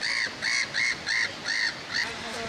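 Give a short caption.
A crow cawing: two longer caws.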